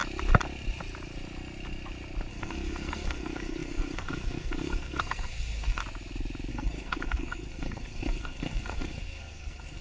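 Kawasaki dirt bike engine running steadily at low revs, with many light clicks and rattles over it.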